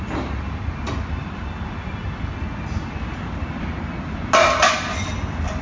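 Two sharp metallic clanks in quick succession near the end, each ringing briefly, over a steady low rumble: metal striking metal under a car on a shop lift.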